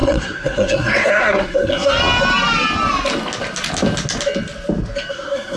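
Sheep and goats bleating, several wavering calls one after another, with a few sharp clicks around the middle.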